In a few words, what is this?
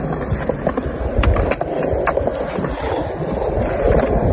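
skateboard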